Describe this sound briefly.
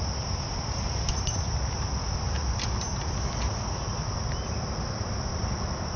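A steady, high-pitched drone of insects singing.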